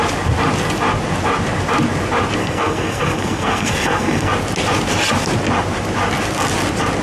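Adult Bernese mountain dog panting, quick and even at about three breaths a second. One sharp click a little past the middle.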